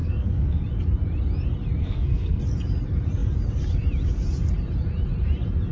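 Birds chirping in many short, high calls over a steady low rumble.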